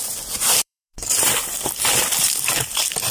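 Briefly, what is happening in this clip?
Dry fallen leaves crunching and crackling, stirred and trodden in quick irregular bursts.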